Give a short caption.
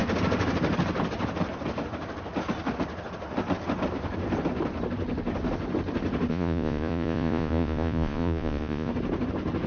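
A 3-foot narrow-gauge steam locomotive working a train.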